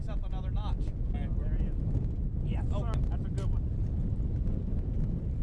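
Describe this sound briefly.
Strong wind of about 20–25 mph buffeting the microphone, a loud, steady low noise. Faint shouted voices break through it now and then.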